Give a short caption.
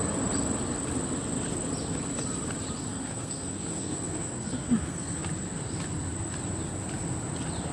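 Steady high-pitched insect trilling with soft, regular footsteps on asphalt.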